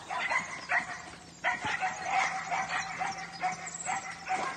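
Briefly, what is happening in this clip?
Dog barking repeatedly, a fast run of short barks and yaps.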